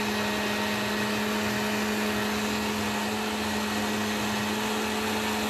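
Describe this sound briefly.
Moulinex countertop blender motor running steadily at one constant pitch, puréeing greens with yogurt and water.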